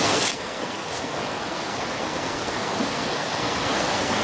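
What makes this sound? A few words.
ambient noise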